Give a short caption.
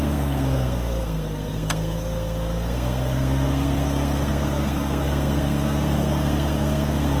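Motor running with a steady hum whose pitch drifts slowly up and down.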